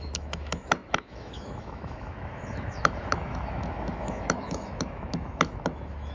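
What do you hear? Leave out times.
Hammer tapping plastic wall plugs flush into drilled holes in the mortar of a brick wall: a long run of sharp, light taps, some in quick clusters.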